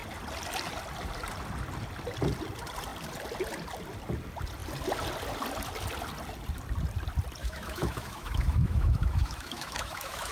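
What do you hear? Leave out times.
Water rushing and splashing past the stern of a Sadler 290 sailing yacht under way, a steady hiss with irregular low rumbling swells of wind buffeting the microphone.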